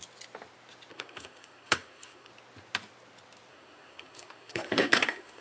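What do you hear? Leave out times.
Hands and a pry tool working a plastic laptop case apart: irregular clicks, taps and knocks, with a few louder scraping bursts as the tool is run along the case seams. Tools are picked up and the laptop is turned over on the bench.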